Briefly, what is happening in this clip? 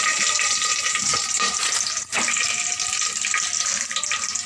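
Whole spices sizzling and crackling in hot oil and ghee in an aluminium pot, a steady dense crackle with a few sharper pops.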